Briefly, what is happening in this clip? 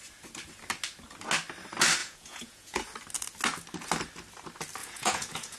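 Hoover Turbopower 2 upright vacuum cleaner's motor winding down after being switched off.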